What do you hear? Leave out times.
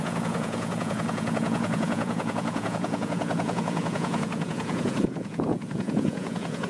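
Bell UH-1 "Huey" helicopter flying low past and hovering in to land, its rotor and engine loud and steady.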